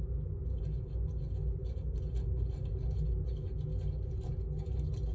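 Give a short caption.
A steady low hum with a few steady tones in it, unchanging throughout, and now and then a faint click from small metal parts being handled.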